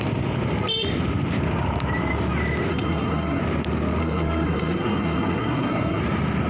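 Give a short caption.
Motorcycle engine running steadily while riding through street traffic among other motorbikes.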